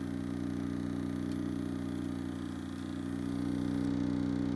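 Homemade tin-can thermoacoustic heat engine running in steady self-sustained oscillation, driven by water vapour from water injected into it: a low, steady hum with several overtones that grows slightly louder a few seconds in.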